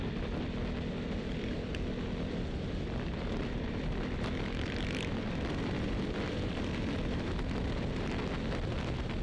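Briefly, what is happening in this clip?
A motor vehicle's engine running loudly and steadily while driving, its pitch drifting up and down with the throttle.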